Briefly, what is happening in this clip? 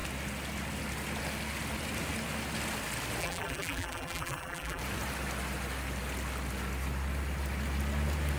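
Jeep Cherokee XJ engine running while it drives through water, with water rushing and splashing against the body, heard from inside the cab.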